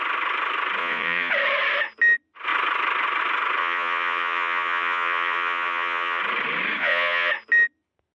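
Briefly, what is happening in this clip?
Toy tractor engine sound, played as a repeating loop.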